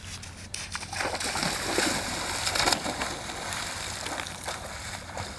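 Cold seawater splashing and sloshing as a person runs into it and starts swimming. It is loudest for about two seconds, roughly one and a half seconds in, when he plunges in, then turns to lighter splashing from the swimming strokes.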